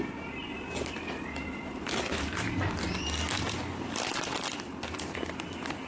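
Plastic packet crinkling as it is handled, in two bursts of rustling about two seconds apart.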